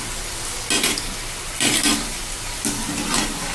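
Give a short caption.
Stainless-steel mesh strainer knocking and scraping against a kadai while scooping deep-fried battered chickpeas out of hot oil.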